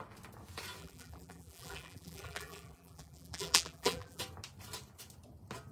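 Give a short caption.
Open wood fire crackling while a long iron poker shifts and stirs the burning logs, giving irregular sharp clicks and knocks.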